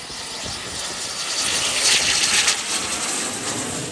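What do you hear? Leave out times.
The single Adour turbofan of a Red Arrows BAE Hawk T1 jet on approach with its landing gear down.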